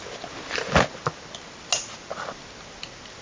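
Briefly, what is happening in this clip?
Tasmanian Tiger Raid Pack III nylon backpack being closed up by hand.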